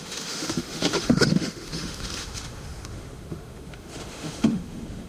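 Wind rumbling on the microphone, with a few knocks and bumps of gear being handled in a small fishing boat, the loudest a cluster about a second in.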